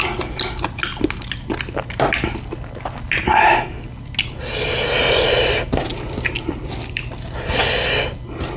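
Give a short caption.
A person chewing and crunching quail meat close to the microphone, with many crisp bites and crackles between stretches of wet chewing.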